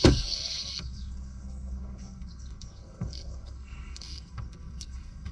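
Fly reel drag buzzing as a hooked snook runs and pulls line off the reel. It sounds in two spells, stopping about a second in and starting again near the end, with a single loud thump about a third of a second in. Birds chirp briefly in between.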